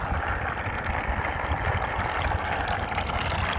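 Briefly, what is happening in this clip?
Propeller of a small 3D-printed vacuum-powered model boat churning and splashing at the water surface, not fully submerged, with wind rumbling on the microphone.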